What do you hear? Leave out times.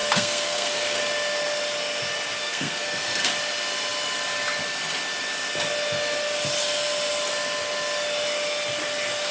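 Several robot vacuums running at once on a hardwood floor: a steady whirring hiss with a few held fan tones, broken now and then by short knocks and clicks.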